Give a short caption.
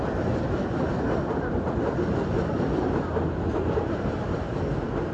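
Seibu Line electric train pulling away along the station tracks.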